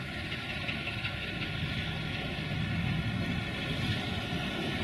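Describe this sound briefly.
Diesel engine of a CFR 060-DA (LDE2100) diesel-electric locomotive, a Sulzer, running with a steady low rumble as the locomotive moves slowly with a container train.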